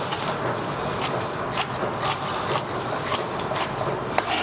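Chef's knife slicing baby corn on a cutting board: a run of irregular knife taps as the blade strikes the board.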